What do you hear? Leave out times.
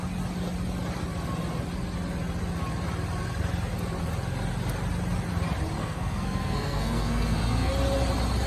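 Loaded sugarcane truck's engine running as it drives along a dirt track.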